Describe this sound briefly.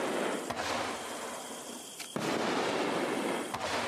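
Magnus Fireworks Centrifugal Force 500-gram cake firing.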